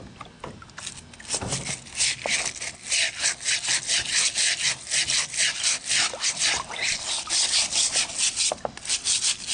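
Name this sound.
scrub brush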